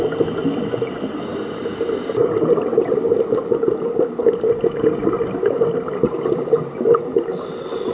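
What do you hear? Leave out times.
A scuba diver breathing through a regulator underwater, heard through an underwater camera housing.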